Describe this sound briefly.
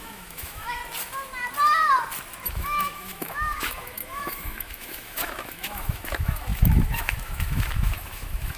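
Voices of a group calling out and chatting while walking.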